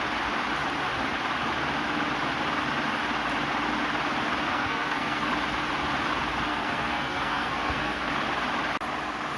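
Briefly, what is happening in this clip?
Steady background noise: an even hiss with a faint low hum.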